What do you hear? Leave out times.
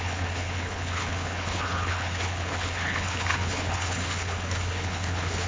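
Beef satay sizzling and charcoal crackling faintly on a small charcoal grill, with a few light ticks, over a steady low hum.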